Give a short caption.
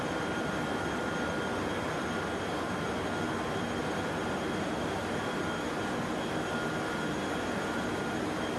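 Steady loud roar of a 3200 mm copy-paper making machine running, with several constant high whining tones over the noise.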